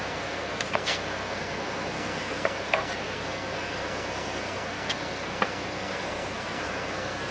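A steady machine drone with a low hum, and a few faint, light clicks from hand work at the metal spindle housing.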